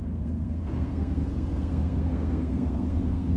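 Ferry's engine running with a steady low rumble.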